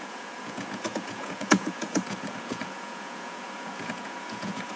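Computer keyboard being typed on: irregular runs of key clicks, with one louder key strike about a third of the way in. A faint steady high-pitched hum sits underneath.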